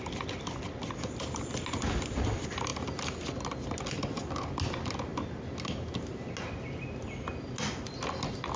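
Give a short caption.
Scattered small clicks and taps of a screwdriver working a wall receptacle's terminal screws while its wires are handled, with a handful of sharper clicks spread through.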